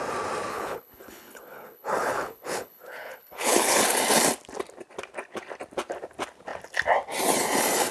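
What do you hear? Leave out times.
A person eating kimchi cup ramen: about five long noodle slurps, with chewing and small clicks of chopsticks against the cup in between.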